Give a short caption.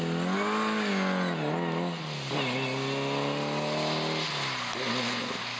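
Historic rally cars driven hard one after another, their engines revving high and rising and falling in pitch through the gear changes.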